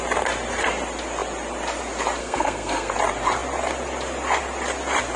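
Scissors cutting a sheet of green paper, with the paper rustling as it is held and moved: an irregular run of short, crisp snips and crinkles over a faint low hum.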